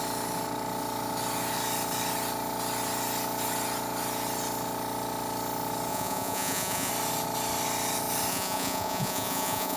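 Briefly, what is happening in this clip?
Siphon-feed spray gun hissing as it sprays paint, over the steady hum of the air compressor that feeds it. The hiss thins out briefly several times as the trigger is let off.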